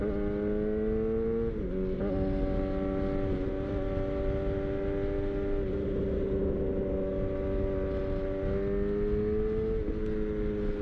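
Suzuki GSX-R sportbike's inline-four engine running at highway speed under throttle, heard over steady wind and road noise. Its pitch creeps upward and then drops sharply twice, about one and a half seconds in and again near the end.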